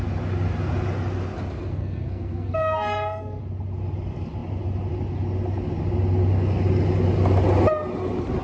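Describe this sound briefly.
D19E diesel-electric locomotive and its train.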